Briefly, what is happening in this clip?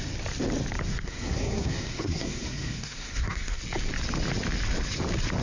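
A YT Capra enduro mountain bike riding fast down a rocky dirt trail, heard through a GoPro's microphone: wind rushing over the mic, tyres crunching on loose stones and the bike rattling and knocking over bumps.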